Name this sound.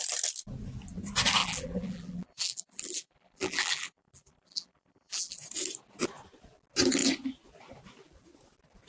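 pistachios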